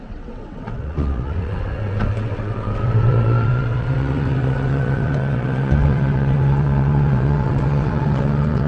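Motorboat engine speeding up as the boat pulls away. It is a steady low drone that grows louder about two and a half seconds in, with a faint whine slowly rising in pitch.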